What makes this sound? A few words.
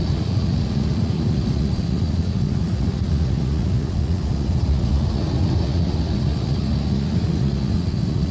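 machine noise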